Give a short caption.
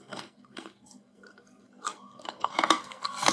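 Hard ice being bitten and chewed, with many sharp, irregular crunches.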